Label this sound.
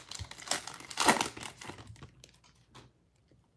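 foil wrapper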